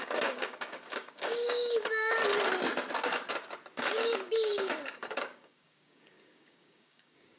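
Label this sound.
plastic toys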